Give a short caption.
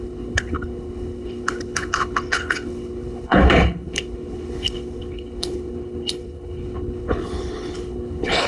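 Small metal engine parts (aluminium pistons, wrist pins and connecting rods) clicking and clinking as they are handled and set down on a workbench, with a couple of louder knocks, over a steady low hum.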